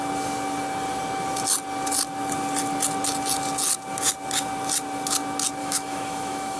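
A wire brush scrubs a freshly laid 9-chrome stick weld bead in quick scraping strokes, a few a second, starting about two seconds in. A steady electrical hum runs underneath.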